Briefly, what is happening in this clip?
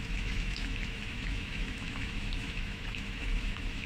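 A Chihuahua chewing small pieces of raw carrot: faint, irregular crisp crunches and ticks, scattered through, over a low steady room hum.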